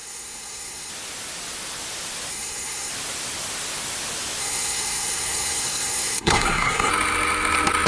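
Television static hiss fading in and slowly growing louder. About two-thirds through it is cut off abruptly by sharp hits and ringing pitched tones, which drop out briefly near the end.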